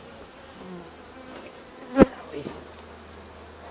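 Honeybee colony humming in an opened hive, with one sharp knock about halfway through.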